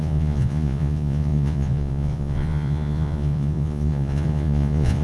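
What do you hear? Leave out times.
A car's engine and tyres give a steady low drone, heard from inside the cabin of the moving car.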